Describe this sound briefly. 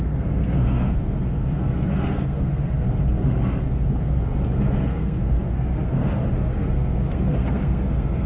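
Fiat Punto cabin while driving on a snowy, slushy road: steady engine hum and tyre noise.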